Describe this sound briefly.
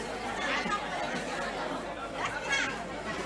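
Many people chatting at once in a large hall: a steady hum of overlapping conversation with no single voice standing out.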